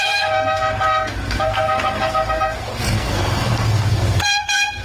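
A horn sounding in blasts over a steady low engine rumble: one long blast that ends about a second in, a second two-tone blast soon after, and a short toot near the end.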